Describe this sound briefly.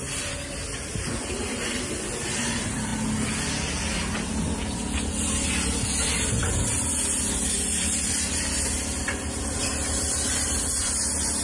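Natural-gas-powered automated side-loader garbage truck running.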